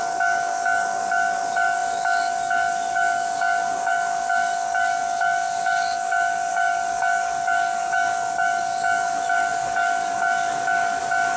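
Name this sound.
train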